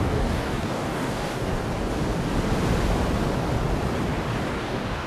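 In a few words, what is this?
sea waves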